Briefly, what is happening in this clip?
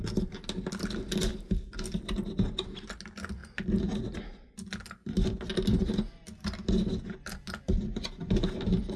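Thick cardboard game tokens clicking and clattering as they are dropped by hand into a small cardboard game box, many irregular clicks in quick succession.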